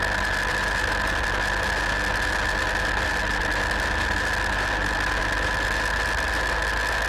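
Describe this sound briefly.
Gyroplane engine and propeller running steadily as the aircraft rolls along the runway, a low engine drone under a steady high whine.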